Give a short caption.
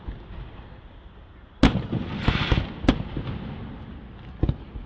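Aerial fireworks display: shells bursting in a rapid, continuous string of sharp bangs, with bouts of crackling.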